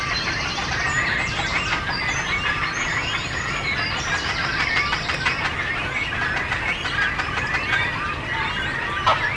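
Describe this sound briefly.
Many birds calling at once: a dense, continuous chatter of short calls.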